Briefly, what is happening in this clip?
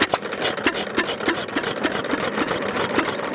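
Ruston & Hornsby AP 6 hp single-cylinder stationary engine running steadily, with a fast, even mechanical clatter.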